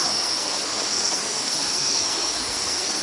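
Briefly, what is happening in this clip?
Steady outdoor ambience: a continuous high-pitched insect drone that wavers slightly, over an even rushing noise.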